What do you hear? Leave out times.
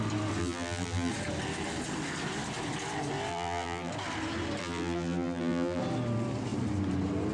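Several unmodified stock cars racing together on a dirt track, their engines running hard in a dense mix of pitches that rise and fall as the drivers rev and lift off.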